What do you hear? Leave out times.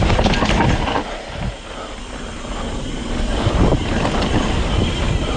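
Riding noise from a Cannondale Scalpel full-suspension mountain bike on a dirt singletrack: wind rushing over the microphone, tyres on dirt, and frequent knocks and rattles of the bike over bumps.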